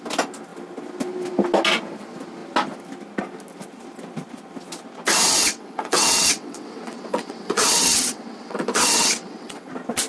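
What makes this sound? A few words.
TV panel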